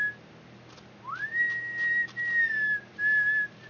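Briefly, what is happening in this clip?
A person whistling a tune in clear single notes, with phrases that slide up into their first note.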